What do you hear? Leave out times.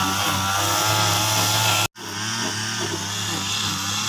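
Petrol brush cutter (string trimmer) engine running steadily as it cuts grass, its pitch wavering slightly under the load.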